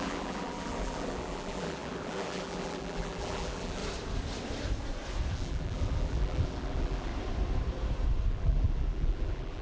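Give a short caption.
Airbus A330 jet airliner on landing approach, its engines running with a steady whine of thin high tones over a loud rushing noise, the tones sagging slightly in pitch as it passes. Low rumble of wind on the microphone.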